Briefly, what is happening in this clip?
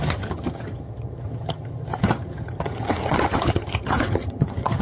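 Foil trading-card pack wrappers being torn open and crumpled while a stack of cards is handled.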